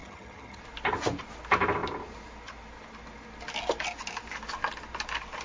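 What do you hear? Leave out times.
Small clicks, taps and rubbing of power-cord wires and the cord's jacket against a plastic cable gland and switch box as the leads are pushed through.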